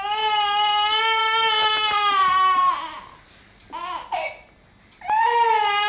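Young baby crying in two long wails, each a few seconds long and dropping in pitch at the end, with short broken cries between them.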